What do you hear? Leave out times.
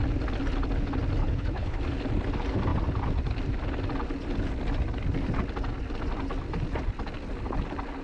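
Mountain bike riding a trail.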